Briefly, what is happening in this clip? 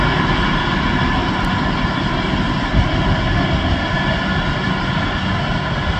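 Container freight train's wagons rolling away on the rails: a steady rumble with a steady high whine over it, fading slowly as the last wagons pass.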